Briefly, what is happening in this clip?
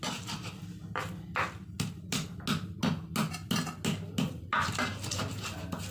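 Stone pestle (ulekan) pounding and grinding a chili, garlic and candlenut spice paste in a cobek mortar.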